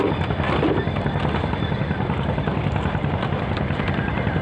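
A small engine running steadily, a rapid low chugging.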